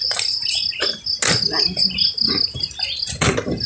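Cut sugarcane stalks and dry cane leaves rustling and knocking as they are handled, with a few sharp clacks, the loudest about one and a half seconds in. Behind them insects trill steadily in an even, pulsing rhythm.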